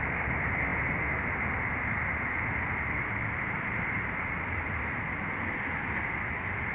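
Steady outdoor background noise with low wind rumble, and a few soft low bumps just after the start.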